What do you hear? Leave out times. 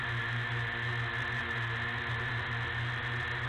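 WLtoys Q303A quadcopter's motors and propellers running steadily in flight, heard from its own onboard camera: a constant high-pitched whine over a low buzz.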